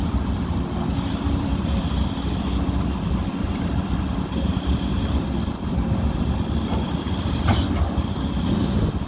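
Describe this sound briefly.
2013 Link-Belt 130X3 hydraulic excavator's diesel engine running steadily under hydraulic load as the boom and bucket are worked.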